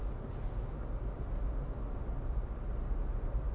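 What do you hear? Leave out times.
Steady low road and engine rumble inside a moving car. A few sharp clicks cut through it.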